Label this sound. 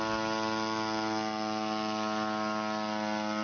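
aircraft engine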